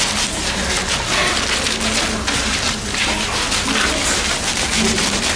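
Water running and splashing in a tiled washroom, a steady hiss with many small irregular drips and splashes, with faint voices underneath.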